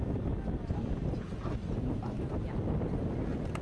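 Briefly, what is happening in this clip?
Wind buffeting a camcorder microphone: a steady, loud, low rumble.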